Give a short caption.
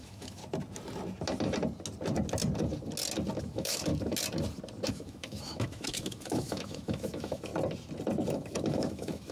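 Hand ratchet with a 10 mm socket clicking in repeated runs of quick, even clicks as screws are undone, with pauses of handling noise between runs.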